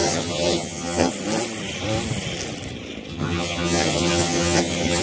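String trimmer running as it cuts grass along the lawn edge. Its motor buzz wavers up and down and eases off briefly about halfway through.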